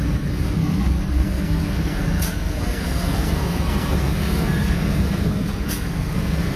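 A steady low rumble, with two brief clicks, one about two seconds in and one about five and a half seconds in.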